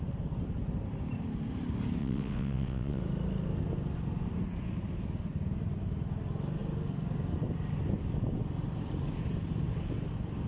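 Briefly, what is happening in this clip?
Motorcycle engine running steadily while riding slowly in traffic, with road noise and wind on the microphone.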